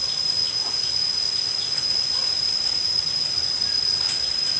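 Steady high-pitched trill of a cricket, with a low background hum and a few faint clicks near the end as the bonsai branches are handled and wired.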